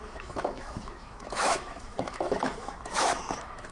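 Cardboard trading-card boxes being handled and moved on a table: scattered light knocks and clicks, with two or three short rubbing or scraping sounds.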